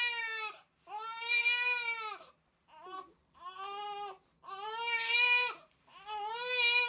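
Newborn baby crying in repeated high-pitched wails, about six in all, each lasting about a second with a short pause for breath between.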